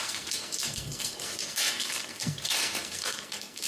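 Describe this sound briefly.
Foil wrapper of a trading-card pack being torn open and crinkled by hand, in a series of irregular sharp crackles, with a couple of dull low thumps.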